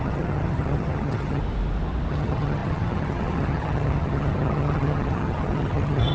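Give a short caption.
Steady city traffic noise from a busy road, heavy in the low end.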